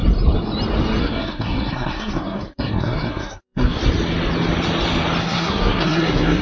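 Outdoor airport ambience: a steady rumble with a low hum that grows clearer in the second half, and small birds chirping. The sound cuts out twice briefly, about two and a half and three and a half seconds in.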